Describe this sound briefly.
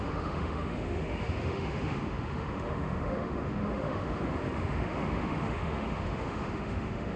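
Busy city-street ambience: a steady rumble of road traffic with indistinct voices of passers-by mixed in.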